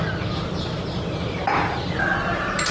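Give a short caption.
Kitchen items being handled and set down on a stone counter.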